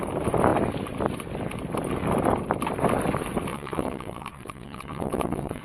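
Footfalls on a dry-leaf-covered dirt forest trail, thudding and rustling about twice a second as the camera moves along it, with some wind noise on the microphone.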